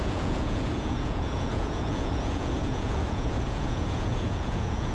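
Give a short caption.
A car driving along a road.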